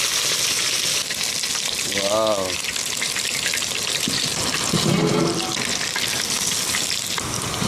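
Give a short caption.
Batter-coated fish pieces deep-frying in hot oil in a kadai: a steady sizzle.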